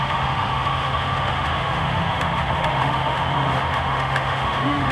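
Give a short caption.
Model freight train running steadily along the layout's track: an even, continuous mechanical hum of the locomotive's running gear and the cars' wheels rolling on the rails.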